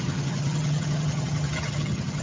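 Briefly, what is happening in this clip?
V8 engine running on open headers with no mufflers, just after being started, while its carburetor is worked by hand.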